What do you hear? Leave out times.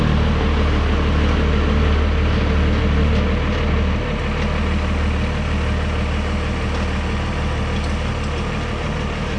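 Monster truck's engine running as the truck drives away, the sound slowly fading as it pulls off.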